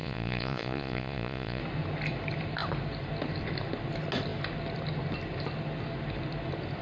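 A toddler eating quietly: faint chewing and a few light clicks of a metal spoon against a ceramic soup cup, the sharpest about halfway through, over a low steady hum.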